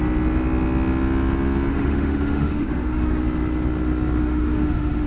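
Kawasaki Ninja 400 parallel-twin engine running while the bike is ridden at a steady road speed. The engine note sags slightly, then holds steady after a short break about two and a half seconds in, over a low rush of wind on the microphone.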